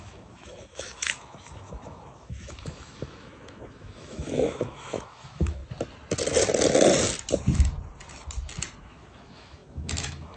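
Rustling, scraping and small clicks of an inspection scope's cable being worked through a hole in a ceiling, mixed with handling noise, with a louder, longer scrape about six and a half seconds in.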